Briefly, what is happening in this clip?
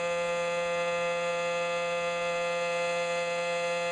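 Federal Signal SD-10 outdoor warning siren finishing its wind-up.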